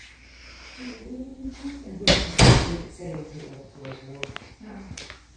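A hinged closet door pushed shut, closing with two loud knocks in quick succession about two seconds in.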